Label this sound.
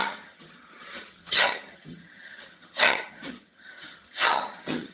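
breathing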